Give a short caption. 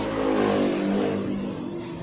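A motor vehicle's engine revving nearby.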